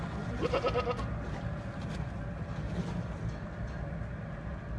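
A Boer goat gives one short, quavering bleat about half a second in, over a steady low hum.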